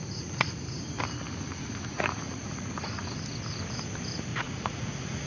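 A few scattered footsteps on gravel, faint, with a light insect chirping in short pulses behind them.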